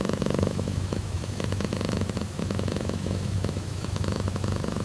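Domestic cat purring quietly and steadily.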